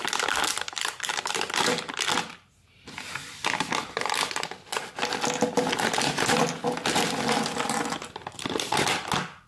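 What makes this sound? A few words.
snack bag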